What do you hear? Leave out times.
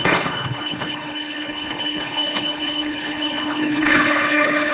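CNC wood lathe with automatic feeder running on a pool-cue blank.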